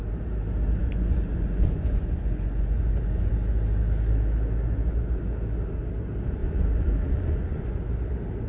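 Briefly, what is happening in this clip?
Steady low rumble of a car's engine and tyres heard from inside the cabin while driving.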